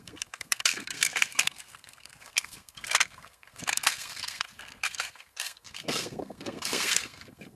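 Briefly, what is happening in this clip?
A plastic toy tram being crushed under Dr. Martens steel-toe boots: repeated stomps, with plastic pieces snapping, cracking and crunching under the soles against asphalt.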